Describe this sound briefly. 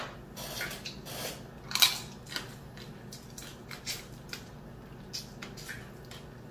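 Blue crab shell being cracked and broken apart while eaten, with irregular sharp cracks and clicks.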